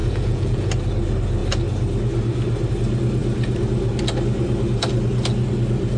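A 318 small-block V8 with headers idling steadily, heard from inside the cabin. Several sharp clicks come over it, the most in the second half, as dash switches are flicked.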